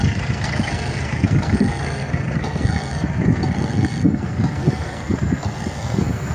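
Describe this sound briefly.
Electric multiple unit (ED78, a Newag Impuls) passing on the main line.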